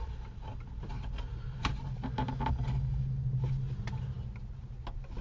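2002 Saturn SC2 dashboard trim and its clips being handled: a few light clicks and knocks, over a low steady hum.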